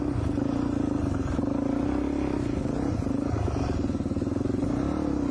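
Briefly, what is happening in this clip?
Suzuki DR-Z400E's single-cylinder four-stroke engine running steadily at low revs, close to the helmet microphone.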